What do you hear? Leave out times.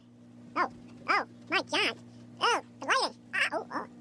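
Steady low background hum.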